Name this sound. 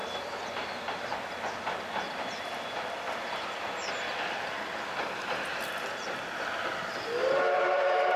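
steam whistle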